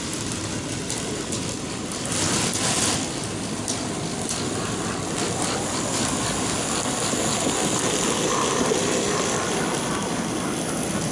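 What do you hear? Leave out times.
N-gauge model train running on its track: a steady rolling rumble with a faint high motor whine. A quick run of sharp clicks.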